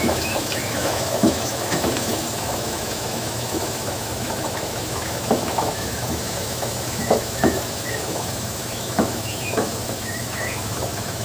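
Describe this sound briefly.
Potato cubes frying in hot oil in a pan: a steady sizzle with scattered sharp crackles and ticks, as a wooden spatula stirs and turns them.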